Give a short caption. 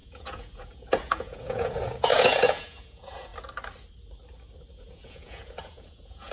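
Metal clicks and clanks from drum brake shoes and return springs being worked off a truck's brake backing plate with a brake spring tool.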